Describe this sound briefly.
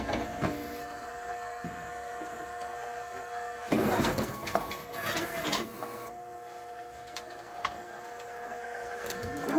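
Hydraulic squeeze chute's power unit running with a steady hum while its valve levers are worked.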